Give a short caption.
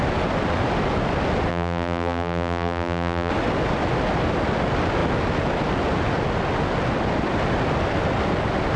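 Steady, loud rushing of air over a camera mounted outside a Sonex light aircraft in flight, with no change through the stretch.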